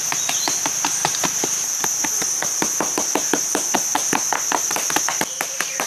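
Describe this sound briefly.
A steady, high-pitched insect chorus.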